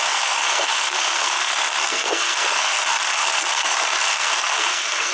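Sewing machine running steadily as it stitches around the edge of a fabric circle, stopping shortly before the end.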